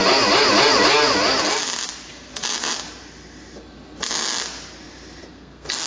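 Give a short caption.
Pneumatic die grinder with a sanding disc grinding the edge of a flared steel wheel arch.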